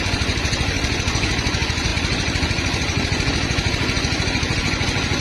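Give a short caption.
Band sawmill running with a steady mechanical drone, its level even throughout.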